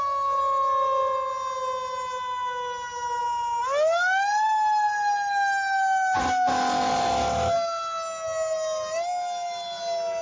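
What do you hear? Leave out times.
Fire truck siren wailing, its pitch slowly falling.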